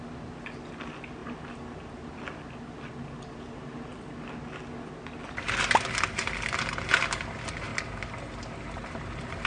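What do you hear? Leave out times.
Cooking-prep handling sounds at a pot.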